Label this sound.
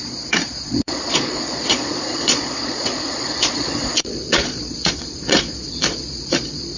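hoe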